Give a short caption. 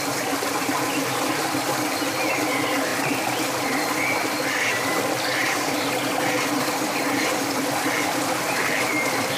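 Steady flowing-water sound with birds calling over it: scattered short chirps.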